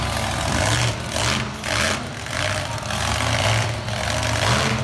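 Monster truck engine revving in repeated throttle surges, rising and falling in pitch, with several louder bursts.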